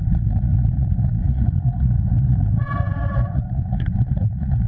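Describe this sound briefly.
Wind buffeting the camera microphone and the rumble of a mountain bike rolling fast over a dirt forest trail, with scattered knocks and rattles from bumps.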